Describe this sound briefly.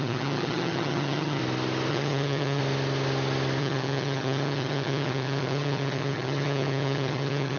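Cessna 210's six-cylinder piston engine and propeller heard from inside the cabin during takeoff.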